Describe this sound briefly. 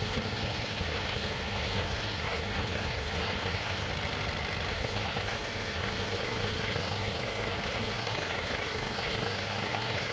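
Several old farm tractor engines running steadily as the tractors are driven slowly close by.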